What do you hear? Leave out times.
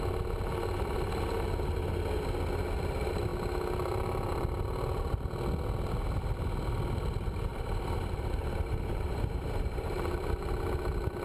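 Yamaha motorcycle's engine running steadily while riding, mixed with wind and road noise on a bike-mounted GoPro's microphone.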